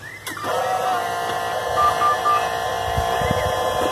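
A Range Rover P38 with its ignition switched on ahead of a cold start: a click, then a steady electrical whine with a run of three short high beeps from the dashboard warning chime.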